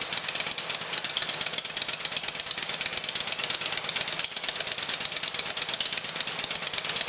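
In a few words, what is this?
motorcycle engine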